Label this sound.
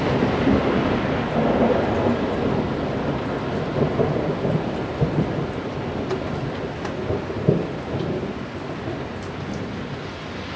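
thunder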